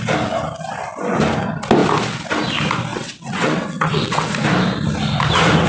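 Dry cement powder and lumps being crumbled, squeezed and poured by hand in a basin: a continuous gritty crunching and hissing pour, with a sharp knock about one and a half seconds in.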